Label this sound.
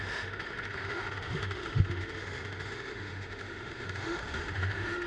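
snowmobile engine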